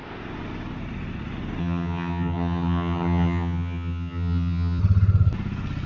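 Bajaj Dominar 400's single-cylinder engine running at low revs, with a few brief louder rises, the longest about five seconds in.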